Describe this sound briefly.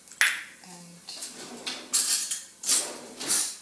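Kitchen handling sounds at a mixing bowl.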